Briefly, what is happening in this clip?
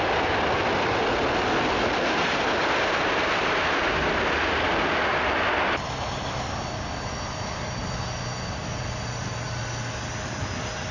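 A Boeing 747-8 freighter's four GEnx jet engines at high power on the runway, a loud steady roar.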